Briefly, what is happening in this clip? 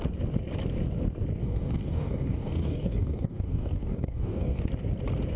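Mountain bike (Kona Stinky Dee-lux) bombing down a dirt singletrack, heard through a helmet-mounted GoPro HD: a loud, steady rumble of wind and tyres on the trail, with scattered knocks as the bike rattles over bumps.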